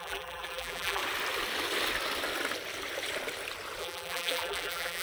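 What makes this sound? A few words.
water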